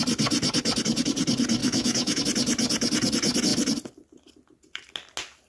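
Rapid back-and-forth scribbling on paper, colouring in, about seven strokes a second; it stops about three and a half seconds in, followed by a couple of light taps.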